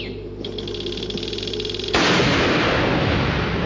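Automatic gunfire: a fast, even run of shots, then about halfway a sudden, much louder and denser stretch of firing.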